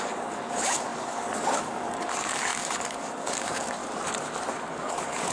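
Bags being searched by hand: rustling and handling of their fabric and contents, with brief louder noises about a half and one and a half seconds in.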